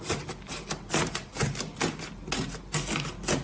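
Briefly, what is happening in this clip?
Crunchy bead-filled slime squeezed and pressed by hand, giving quick runs of crackling pops.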